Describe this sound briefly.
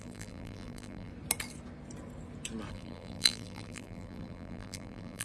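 Metal spoon clinking against a ceramic bowl and plates as curry is scooped, a handful of sharp clinks spread through, over a steady low hum.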